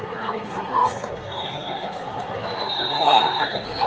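Wrestling shoes squeaking on the mat in short, repeated chirps, over the steady murmur of voices in a large hall.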